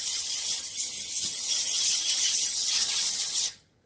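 Compressed air from an air blowgun, a steady loud hiss blowing dust off a part, cutting off abruptly about three and a half seconds in.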